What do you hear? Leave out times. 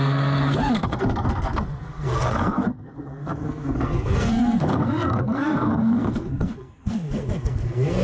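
FPV quadcopter's brushless motors and propellers.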